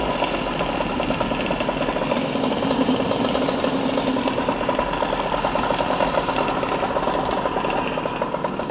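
Small modified two-stroke Goped engine winding down just at the start, then idling with an even, rapid pulse.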